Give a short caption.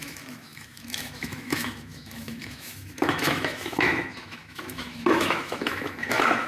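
Unboxing packaging being handled: rustling and crinkling of plastic-wrapped parts and cardboard, with a few sharp knocks and clicks.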